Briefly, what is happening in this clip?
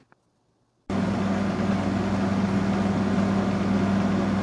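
A few light clicks of steel disc weights being set on a wooden workpiece.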